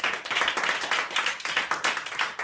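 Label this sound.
applause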